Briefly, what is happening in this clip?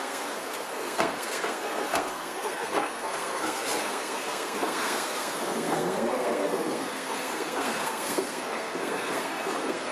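Automated car body-shop noise: industrial robot arms moving and clamping steel body panels, with a steady machine hum and hiss.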